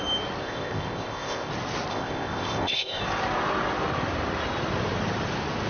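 Road traffic noise and wind around a slowly moving electric scooter, with a short high toot about two and a half seconds in.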